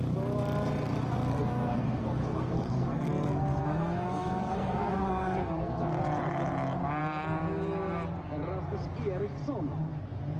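Folkrace cars racing, their engines revving up and falling back as they go through the gears and corners. The revs rise and drop most clearly a little past the middle.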